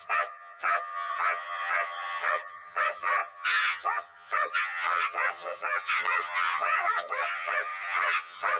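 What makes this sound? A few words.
dog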